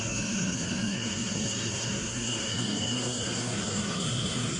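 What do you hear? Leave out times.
Helicopter turbine engine running: a loud, steady rushing noise with high whines that rise slowly in pitch all the way through.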